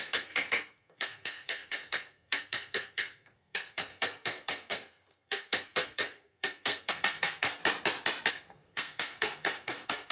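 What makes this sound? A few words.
hand saw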